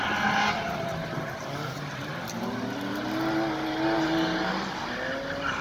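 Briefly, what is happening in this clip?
Car engine revving hard, its pitch repeatedly rising and falling as the car is thrown around, with tyres skidding on asphalt.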